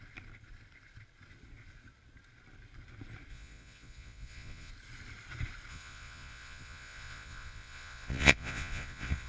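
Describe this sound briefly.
Skis sliding over packed snow with wind rushing over the microphone during a downhill run, broken by a few sharp knocks.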